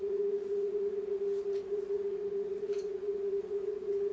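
Steady sine-wave test tone from an audio generator, played through a Sonab R4000 amplifier, held at one unchanging pitch of a few hundred hertz.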